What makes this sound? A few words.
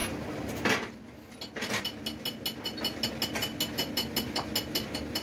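metal tapping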